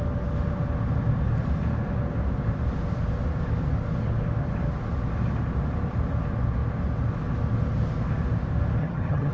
Soundscapes > Urban
AMBNaut-Summer Fort Morgan Ferry near Bow Afternoon with Passengers QCF Gulf Shores Alabama Zoom H1n
Bow of the Ferry between Dauphin Island and Fort Morgan, Alabama. Summer late afternoon, engines, passengers, seagulls, wind.
field-recording, seagulls, ferry, passengers, ship